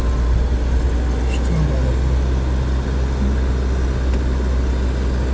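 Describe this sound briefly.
Car engine running while driving, heard from inside the cabin with road noise.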